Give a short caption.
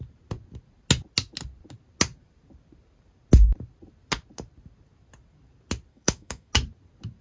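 LEGO bricks being pressed and snapped together by hand: a run of sharp, irregular plastic clicks.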